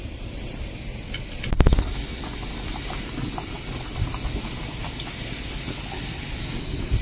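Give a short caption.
Wood fire crackling softly under a cooking pot.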